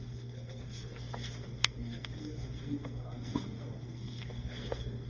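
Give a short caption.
Nylon paracord rustling and sliding through the fingers as a diamond knot is worked tight.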